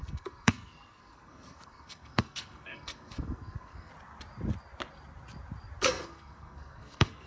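A basketball bouncing on a concrete driveway: a handful of separate sharp knocks and thuds at uneven intervals, with a longer, noisier burst about six seconds in.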